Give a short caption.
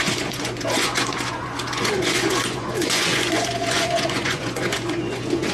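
Christmas wrapping paper being torn and crinkled as a present is unwrapped, in irregular rips and rustles.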